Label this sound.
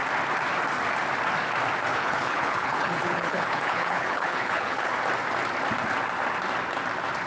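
audience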